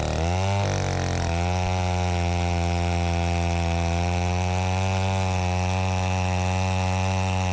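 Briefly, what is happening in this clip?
Stihl chainsaw running at high revs while cutting through a log.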